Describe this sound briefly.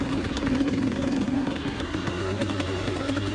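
KTM 300 XC-W's two-stroke engine running at low revs on the trail.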